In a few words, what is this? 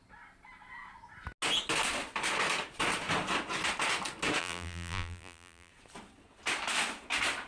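chicken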